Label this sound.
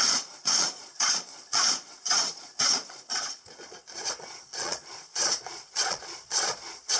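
pole lathe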